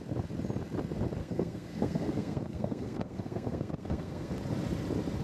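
Yamaha MT-15's single-cylinder engine running at cruising speed, mixed with wind rushing over the microphone. It eases off near the end as the bike slows.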